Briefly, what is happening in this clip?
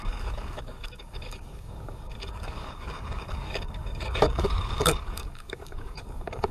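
Close handling noise of hands breaking up a blue crab for bait right against the microphone: low rubbing and rustling.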